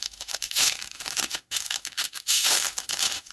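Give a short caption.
Plastic wrapper of a baseball card pack being torn open and crinkled by hand.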